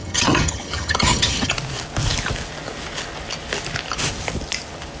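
Someone chewing a mouthful of crunchy cereal close to the microphone, with scattered small crunches. A single sharp knock comes about half a second in and is the loudest sound.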